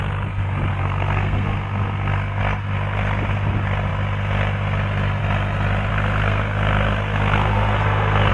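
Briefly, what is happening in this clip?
Ursus C-360 3P tractor's three-cylinder diesel engine running steadily under load while it pulls harrows over dry ploughed ground.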